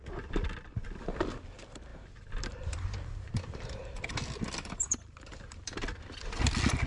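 Kawasaki KX250F dirt bike's single-cylinder four-stroke engine running with a steady low rumble, under clattering knocks and rattles from the bike being handled, and a louder noisy surge near the end.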